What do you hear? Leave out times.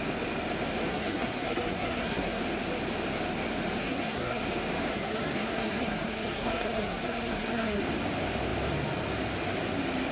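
Cabin sound of a 2011 Orion VII hybrid transit bus underway.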